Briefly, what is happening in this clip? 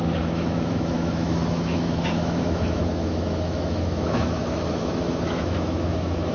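Hitachi crawler excavator's diesel engine running steadily under hydraulic work, with a few sharp knocks.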